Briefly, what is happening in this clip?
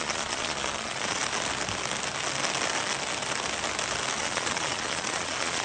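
Steady, even hiss of water in a flooded street, unbroken throughout.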